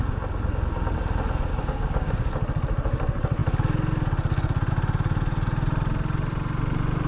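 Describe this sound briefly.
Motorcycle engine running on the move, heard from the bike itself.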